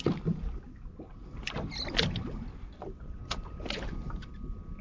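Scattered knocks and clatters on board a small fishing boat over a steady low rumble of wind and water, with a faint steady high tone.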